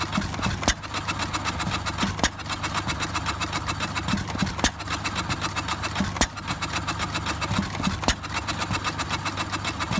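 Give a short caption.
1925 Cooper single-cylinder stationary engine running.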